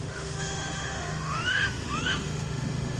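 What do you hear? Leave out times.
Macaques calling in the trees.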